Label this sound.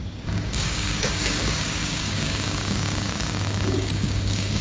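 sizzling batter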